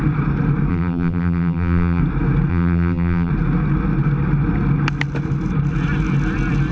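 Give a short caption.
Steady wind noise over a bicycle-mounted camera's microphone while riding a road bike at about 23 mph.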